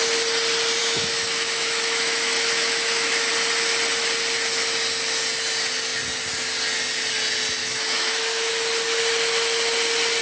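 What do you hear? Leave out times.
Bosch GWS 600 angle grinder running steadily at full speed: a constant high motor whine over a loud hiss.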